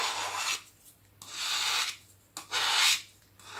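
Three short rubbing strokes, each under a second and spread about a second apart, from a nitrile-gloved hand rubbing.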